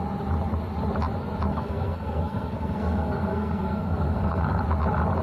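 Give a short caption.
RC truck's electric drivetrain running steadily while towing a loaded trailer over snow, heard from on board the trailer.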